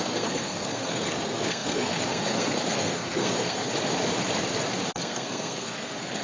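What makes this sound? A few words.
rain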